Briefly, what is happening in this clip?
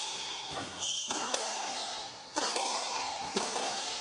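Squash rally.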